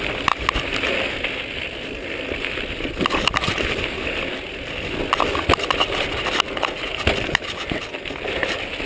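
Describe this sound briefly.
Mountain bike ridden down rocky singletrack: tyres rolling and crunching over rock and gravel.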